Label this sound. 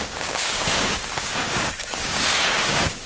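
footsteps in snow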